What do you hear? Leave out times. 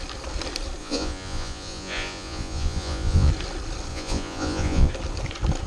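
Mountain bike rolling over a rocky dirt trail: tyre noise with the chain and frame rattling and clicking over the bumps, and wind buffeting the microphone.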